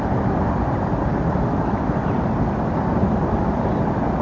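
Steady outdoor background rumble, an even noise with most of its weight in the low range and no distinct events.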